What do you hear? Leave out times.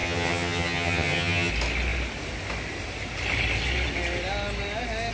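Heavy truck's diesel engine running steadily under load as the truck ploughs through deep mud and water.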